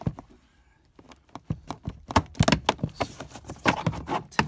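Plastic interior trim cover being pried and pulled loose with a pry tool. There are a few clicks at first, then after a short pause a quick run of sharp plastic clicks and knocks as the cover works free.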